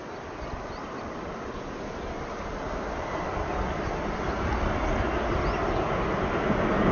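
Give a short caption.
Boeing 787 jet airliner on final approach with its gear down, its engine noise a steady rushing roar that swells steadily louder as it nears overhead.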